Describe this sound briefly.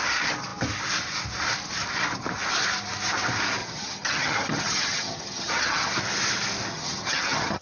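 Gloved hands kneading a soft, oily flour-and-yogurt dough in a plastic bowl: irregular rubbing and pressing strokes with light knocks against the bowl, as the flour is worked into the dough.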